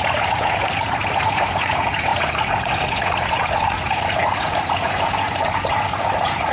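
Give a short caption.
Several thin streams of water from a small homemade bottle fountain falling into a shallow tub of water and pebbles, splashing and trickling steadily. A faint steady low hum sits underneath.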